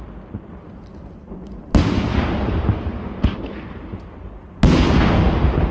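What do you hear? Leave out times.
Senatore Fireworks aerial shells bursting in a fireworks display.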